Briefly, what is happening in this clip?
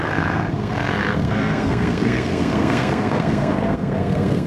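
Several Kawasaki KFX700 quads' V-twin engines running hard at high revs as they race up a sand dune, the pitch rising and falling as they shift and climb.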